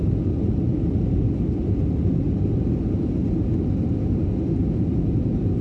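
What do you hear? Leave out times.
Jet airliner's engines and rushing air heard from inside the cabin as a steady, loud low rumble during the climb just after takeoff.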